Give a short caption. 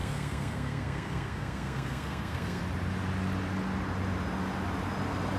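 Road traffic: cars passing by one after another, with four clear pass-bys swelling and fading.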